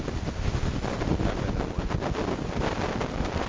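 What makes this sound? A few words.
noise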